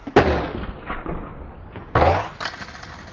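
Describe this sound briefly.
Skateboard wheels rolling on concrete and brick, with sharp cracks of the tail popping and the board landing.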